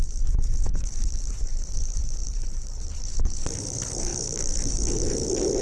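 Insects chirring steadily in a high band, growing stronger a little past halfway, over a low rumble with a few sharp clicks.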